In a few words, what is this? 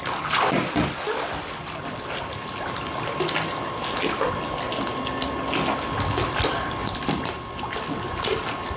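water splashing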